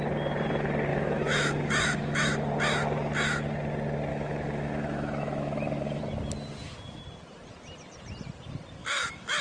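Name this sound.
crow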